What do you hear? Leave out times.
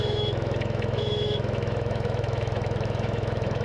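Small internal-combustion engine of a 7 1/4-inch gauge miniature railway locomotive running steadily as the train travels along.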